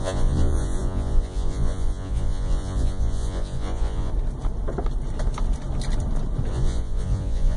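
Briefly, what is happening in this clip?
Heard from inside a 2003 Subaru Outback driving a narrow, brushy dirt trail: a constant low rumble from the car jolting over rough ground, with frequent cracks and scrapes as brush and branches hit and drag along the body.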